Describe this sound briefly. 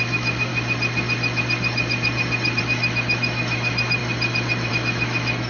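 South Bend 9-inch metal lathe running under power feed as a round-nose tool takes a smooth turning cut along a metal test bar held between centers.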